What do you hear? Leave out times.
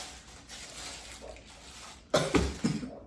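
Paper and a cardboard shoe box rustling and knocking as a new pair of shoes is unpacked.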